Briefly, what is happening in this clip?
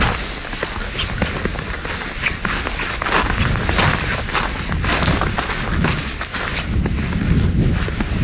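Footsteps crunching through fresh snow at a walking pace.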